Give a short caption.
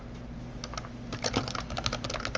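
Computer keyboard typing in runs of quick keystrokes with short pauses between, over a steady low hum.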